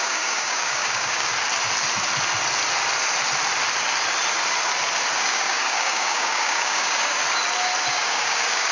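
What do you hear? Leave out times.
A brief hush.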